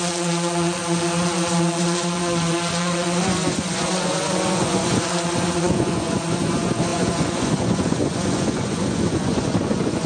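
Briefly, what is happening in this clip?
Quadcopter drone's motors and propellers buzzing close to the microphone.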